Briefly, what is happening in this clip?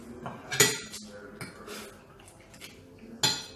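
Forks and cutlery clinking and scraping against plates and a pot during a meal: a few sharp clinks.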